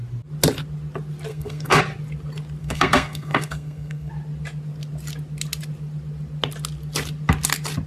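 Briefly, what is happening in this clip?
White slime mixed with pink foam beads being squeezed and poked by fingers, giving sharp, irregular pops and clicks, sometimes two or three in quick succession.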